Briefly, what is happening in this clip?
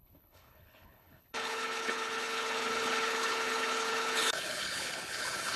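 Wooden boards knocking and clattering against each other and a table as they are handled, a series of separate sharp knocks.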